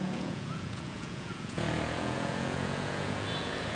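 Steady motor traffic noise with an engine running, jumping abruptly louder about two seconds in.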